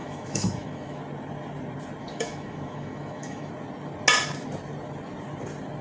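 Metal spoon clinking and scraping against a metal pot while scooping rice: a few short clinks, the loudest about four seconds in with a brief metallic ring. A steady low hum runs underneath.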